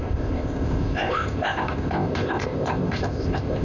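Women's voices in short, low snatches with bits of laughter, starting about a second in and stopping near the end, over a steady low rumble.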